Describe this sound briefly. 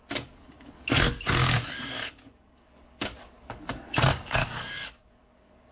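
Power impact wrench zipping out the 15 mm bolts around a transfer case, in short bursts about a dozen times, each winding up and down in pitch, with metal clinks in between.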